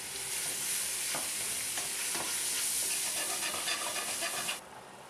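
Beef chunks sizzling in hot oil in a stainless steel pot while a wooden spoon stirs and scrapes them, with a couple of knocks of the spoon against the pot. The sizzling cuts off suddenly near the end.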